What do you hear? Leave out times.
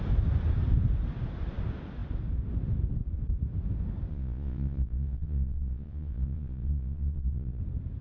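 Wind buffeting the microphone in gusts over the surf of a rough sea breaking on the shore.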